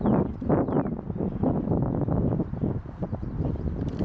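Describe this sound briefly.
Wind buffeting the camera's microphone.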